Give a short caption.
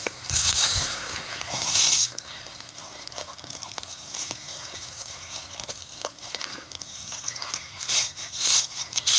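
Dry leaves and twigs crunching and crackling in irregular bursts as someone moves through forest undergrowth.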